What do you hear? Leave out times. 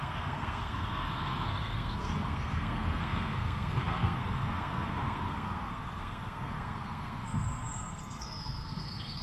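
Outdoor background ambience: a steady low rumble and hiss.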